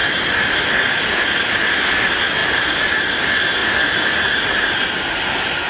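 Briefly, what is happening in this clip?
Tokaido Shinkansen high-speed train passing at speed: a loud rushing noise with a steady high whine.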